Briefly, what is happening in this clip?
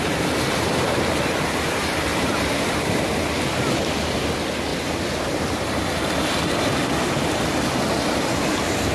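Sea surf breaking on a sandy beach: a steady, unbroken wash of waves.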